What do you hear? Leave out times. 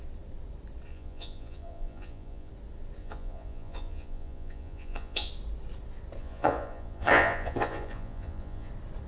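Carving knife paring a small basswood block: scattered short scrapes and crisp clicks as thin shavings are sliced off.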